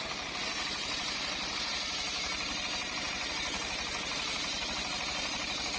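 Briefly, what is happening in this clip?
Homemade engine-driven circular sawmill running steadily while its large blade rips lengthwise through a mahogany log. The cutting noise shifts several times as the blade's load changes.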